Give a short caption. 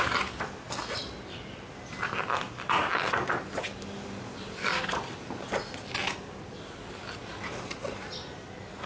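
Pages of a thick photobook being turned by hand.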